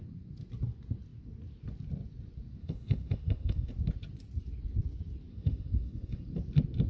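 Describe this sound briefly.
Keys on a keyring jingling and a key clicking and scraping against a corroded RV storage-compartment cam lock as it is pushed and jiggled. The key won't go all the way in: the lock is seized with corrosion.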